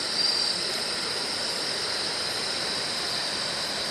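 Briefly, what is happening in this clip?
Night insects, crickets among them, trilling steadily in a high-pitched band, over a soft even hiss.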